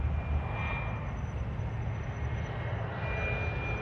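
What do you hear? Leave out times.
Business jets on landing approach passing low overhead, their turbofan engines rushing with a thin high whine.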